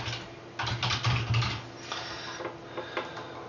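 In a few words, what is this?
keyboard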